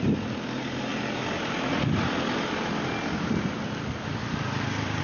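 A pickup truck driving past on the street, its engine and tyre noise growing louder over the first two seconds and then holding. A few soft low thumps are heard along with it.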